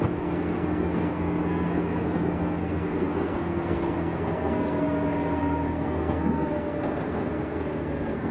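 Cabin sound in the motor car of a JNR-built 201 series electric train running on the rails: steady rumble of wheels and running gear under the whine of the traction motors and WN-drive gearing. Some of the whine tones fall slightly in pitch as the train slows.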